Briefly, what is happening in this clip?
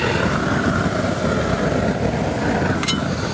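Propane roofing torch burning steadily, heating torch-down modified bitumen membrane to bond it to the base.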